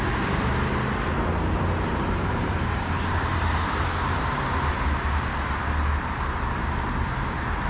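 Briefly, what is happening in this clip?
City bus engine and road noise heard from inside the bus while riding: a steady low rumble with road and tyre noise over it.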